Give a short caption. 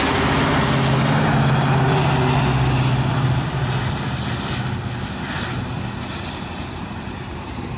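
WDP4D diesel-electric locomotive with a 16-cylinder two-stroke EMD engine passing at speed.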